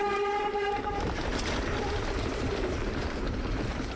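Mountain bike disc brakes squealing with a pitched howl for about a second. After that comes the steady rumble and rattle of the bike rolling down a rough dirt trail, with wind on the microphone.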